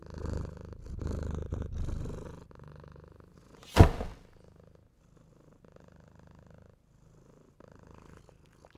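Domestic cat purring in rhythmic breath-by-breath pulses, loud at first and faint from about four and a half seconds in. One short sharp noise comes about three and a half seconds in.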